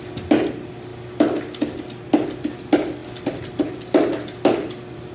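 Pen tip tapping and clicking on an interactive whiteboard as words are written, about a dozen sharp taps at uneven intervals, over a faint steady hum.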